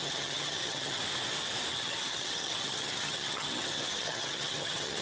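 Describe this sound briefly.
Steady high-pitched insect drone.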